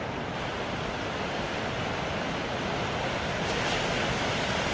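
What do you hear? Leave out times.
Steady wash of rough sea surf mixed with wind buffeting the microphone.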